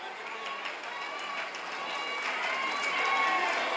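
A large crowd cheering and shouting, many voices together, growing steadily louder.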